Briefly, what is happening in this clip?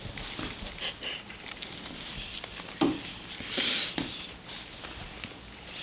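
A puppy playing on a fabric blanket with a toy ball: scuffling and scratching of paws on the cloth.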